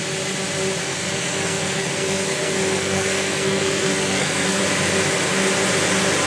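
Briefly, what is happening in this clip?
Self-propelled forage harvester under load, its engine and chopping drum running with a steady drone while it cuts a standing cereal crop for whole-crop silage.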